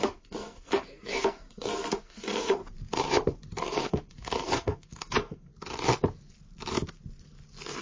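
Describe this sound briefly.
Kitchen knife chopping red onions on a cutting board.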